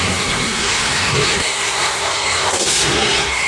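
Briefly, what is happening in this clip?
Random orbital sander running on a plywood board with 80-grit paper: a steady, noisy whir over a low hum.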